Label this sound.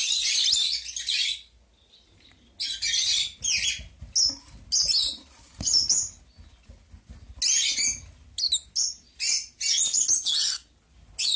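lovebird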